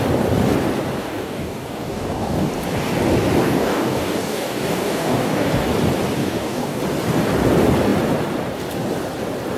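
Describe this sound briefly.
Surf washing onto a flat beach, with wind buffeting the microphone.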